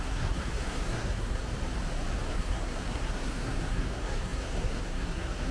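Iguazu Falls close at hand: a loud, steady rush of heavy falling water with no break.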